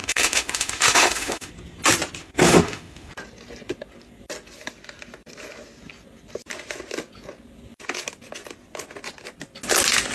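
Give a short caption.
Hands handling plastic toiletry bottles and packaging: scattered sharp taps and clicks of plastic.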